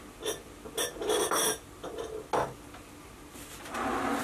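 Metal ice cream bucket with its wire handle being lifted out of the Cuisinart ice cream maker and set down on a worktop: a few metallic clinks and knocks, two sharp ones about one and a half and two and a half seconds in, then a soft rustling noise near the end.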